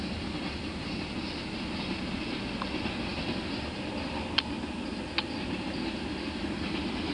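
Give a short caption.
Union Pacific manifest freight train's cars rolling steadily past a grade crossing.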